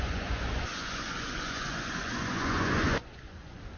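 Steady rush of a fast, rocky river running over stones. About three seconds in it cuts off to a much quieter, low outdoor hum.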